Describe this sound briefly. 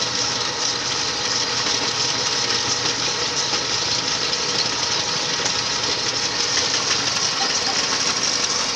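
Motor-driven soil mixing machine running steadily, churning moist clay soil between its rollers, with a few sharp knocks scattered through the steady noise.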